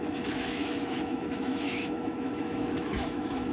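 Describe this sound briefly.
A paper kitchen towel dampened with IPA is rubbed over the casing of an Elegoo Mars 2 Pro resin 3D printer to wipe off resin drips. It makes a run of soft scrubbing swishes in repeated strokes with short pauses.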